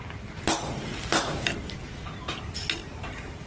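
Hammer blows on a hand-held steel punch set against a red-hot cleaver blade on an anvil. Two loud metal strikes come a little over half a second in, under a second apart, followed by a few lighter knocks.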